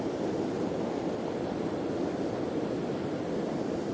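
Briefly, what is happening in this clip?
Mountain river rushing over boulders in a small white-water cascade: loud, steady water noise.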